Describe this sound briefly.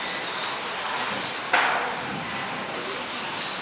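Electric 1/12-scale RC racing cars lapping: high motor whines that rise and fall as they speed up and slow down, over a steady hiss.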